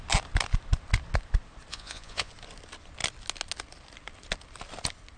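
Knife cracking through a spiny lobster's shell: a run of sharp, irregular cracks and crunches, densest and heaviest in the first second and a half, then sparser.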